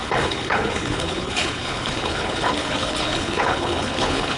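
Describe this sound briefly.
Fried rice sizzling in a black pan while a metal ladle stirs it, scraping and clinking against the pan.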